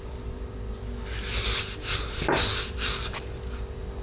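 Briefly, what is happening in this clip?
Black-gloved hands rubbing together and working in a bowl of flour, coating the gloves so the dough won't stick.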